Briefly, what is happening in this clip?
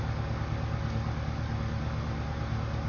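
A steady low machine hum with a few overtones, unchanging in pitch and level.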